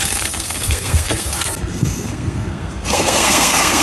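Light rustling and rubbing, then about three seconds in a louder scraping swish lasting about a second: a pleated window blind being slid along its track in a camper van.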